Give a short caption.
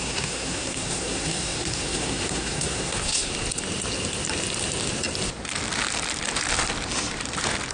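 Slices of pork sizzling and crackling in a frying pan.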